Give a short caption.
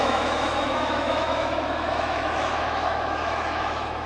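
Jetsmunt TS-166 model gas turbine of a Feibo Viper RC jet whining and rushing in flight.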